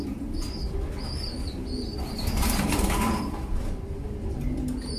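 Racing pigeons cooing in a loft, with a short flutter of wings about two and a half seconds in as the pigeon hops up onto its perch block. Short high chirps repeat throughout.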